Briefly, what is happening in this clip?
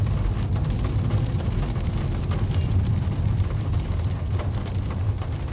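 Rain striking a car's windshield and roof, heard from inside the cabin, over the low rumble of the car driving on a wet road.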